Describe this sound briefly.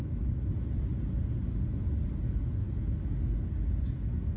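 Cabin noise of a Boeing 737-800 taxiing: a steady low rumble from its idling CFM56 engines and its wheels rolling over the taxiway.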